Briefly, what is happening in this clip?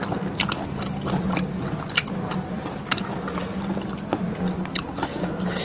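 Close-miked chewing and crunching of rujak, a pineapple and guava fruit salad mixed with fried peanuts, heard as irregular sharp crunches and clicks. A steady low hum runs underneath.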